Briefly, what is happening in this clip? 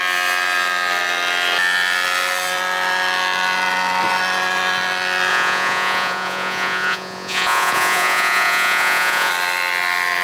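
Electric power tool working wood: the motor runs at a steady pitch under a rough cutting and rubbing noise.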